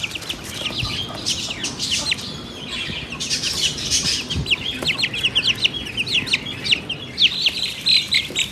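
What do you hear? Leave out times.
A group of young broiler chicks peeping.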